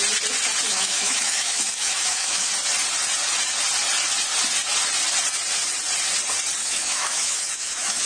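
Wet ground onion-tomato-coconut masala paste sizzling hard in hot oil with mustard seeds and cumin, stirred with a spatula: a steady, loud hiss as the paste's water boils off in the oil.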